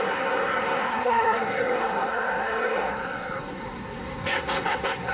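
Car horns sounding as cars pass a sign asking drivers to honk: one horn held for about three and a half seconds, then a quick run of five or six short toots near the end, with voices calling out over them.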